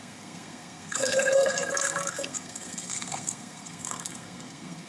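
Alcohol and water being poured together from one container into another: a short, faint pour starting about a second in and lasting about a second and a half, then a few last dribbles and drips.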